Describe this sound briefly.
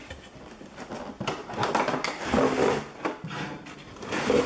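Cardboard toy box with a clear plastic window being handled and shifted about.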